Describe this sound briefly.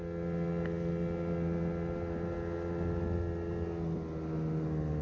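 A jon boat's outboard motor running under way.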